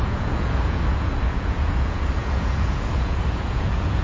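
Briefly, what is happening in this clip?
Steady rumble of a road vehicle on the move.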